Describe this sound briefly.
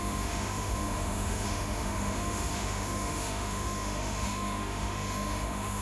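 SMD hot air rework station blowing steadily, a constant machine hum with a whir, as its nozzle heats the CPU chip on a set-top box board to reflow the solder.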